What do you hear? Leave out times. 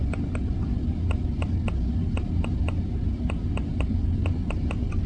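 Silent-click buttons of a Logitech Pebble Mouse 2 M350s being pressed over and over.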